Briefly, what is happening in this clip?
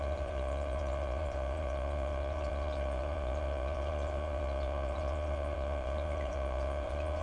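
Aquarium filter running.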